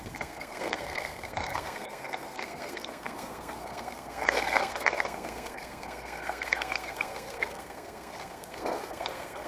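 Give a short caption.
Yamaha PAS City-V electric-assist bicycle being ridden along a paved lane.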